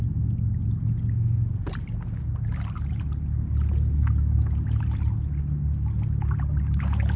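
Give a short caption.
Kayak paddling on calm water: irregular splashes and drips as the paddle blade dips and water runs off it, over a steady low rumble.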